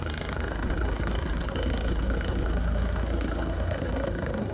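Mastercraft cordless reciprocating saw (3000 strokes a minute, 1-inch stroke) with its wood blade sawing steadily through a thick piece of very hard pallet wood.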